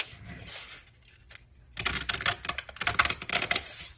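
Scissors snipping through a sheet of freezer paper faced with a paper napkin: a run of short, quick snips in the second half, after a near-silent pause.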